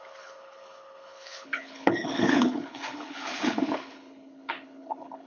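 A person drinking from a water bottle. About one and a half seconds in there are a couple of seconds of gulping and bottle-handling noise, over a faint steady hum.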